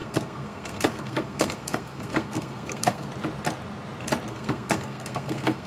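Singer 29-2 patcher sewing machine from 1895 stitching leather, with a regular clatter of about three stitch clicks a second over a low steady hum.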